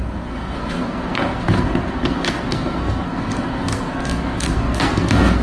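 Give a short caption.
Unboxing of a bicycle's cardboard shipping box: scattered light clicks and rustles of packaging being handled.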